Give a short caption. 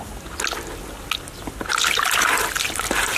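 A hand sloshing and scooping muddy water and wet mud in a small dug hole.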